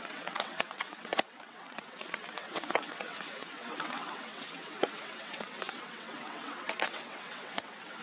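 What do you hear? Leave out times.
Rain falling, a steady hiss dotted with frequent sharp taps of drops hitting nearby surfaces.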